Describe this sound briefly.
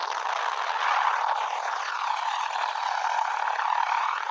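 Helicopter noise.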